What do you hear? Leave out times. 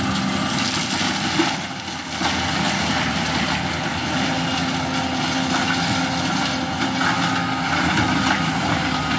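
Bobcat T870 compact track loader's diesel engine running hard under load while its 50-inch forestry mulcher head spins, the knives chewing through brush and small pines with a steady crackle of splintering wood.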